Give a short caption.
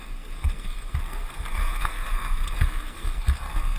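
Wind buffeting an action camera's microphone as a mountain bike rides fast down a dirt downhill trail, with steady tyre and rushing noise. Several dull thumps come through as the bike hits bumps.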